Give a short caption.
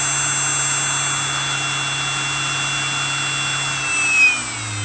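775-size brushed DC motor running under test with a steady hum and a high whine.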